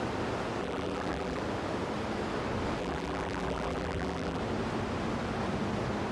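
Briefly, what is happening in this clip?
Steady rushing wash of street floodwater.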